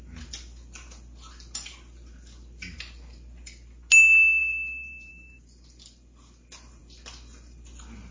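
A single bright ding about three and a half seconds in: something hard and resonant is struck once and rings clearly for about a second and a half. Around it are faint clicks and taps of eating at a table, over a steady low hum.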